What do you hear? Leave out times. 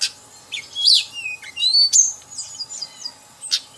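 Hill blue flycatcher (tledekan gunung) singing.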